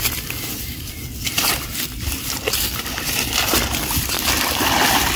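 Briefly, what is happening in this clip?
Footsteps and rustling through grass and water hyacinth leaves: faint, irregular crackles and swishes.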